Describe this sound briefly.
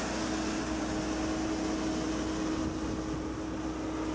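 Bobcat 963 skid steer's Perkins four-cylinder diesel running steadily under load as the machine drives and works its loader.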